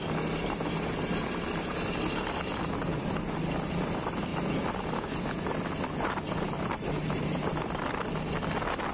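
Motorcycle engine running while riding, with wind buffeting the microphone. The sound drops out for an instant near the end.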